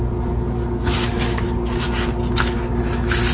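A paper greeting card slid out of its paper envelope and handled, giving a few light rustles and scrapes of paper, strongest near the end, over a faint steady hum.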